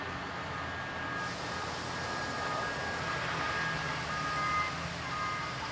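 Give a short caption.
Backup alarm on reversing railroad work equipment, beeping in slow, evenly spaced beeps, over the steady low running of heavy equipment engines.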